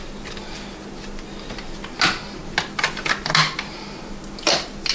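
Sharp plastic clicks and knocks from a food processor: onion pieces dropped into the plastic bowl and the lid fitted and locked in place. The clicks start about two seconds in and come irregularly, several close together, then a few more near the end.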